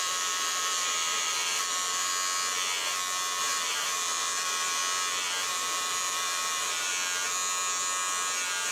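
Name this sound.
hair trimmer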